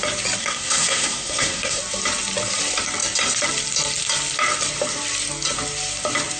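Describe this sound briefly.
A spoon stirring and scraping in a stainless steel pot while spice powders fry in hot oil with chopped garlic, ginger, chilli and curry leaves. Frequent clicks of the spoon against the pot sit over a steady sizzle.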